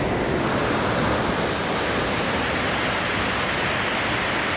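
River rapids rushing: a steady, loud wash of white water.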